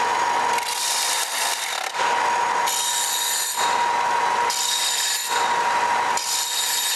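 Bench belt sander running with a steady whine while a metal intercooler tube is pressed to the belt in four passes of about a second each. The rasp of the metal on the abrasive swells with each pass and drops back between them.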